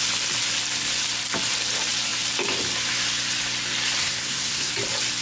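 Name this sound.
frying onions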